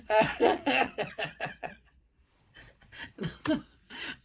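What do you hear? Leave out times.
A man laughing hard in repeated bursts.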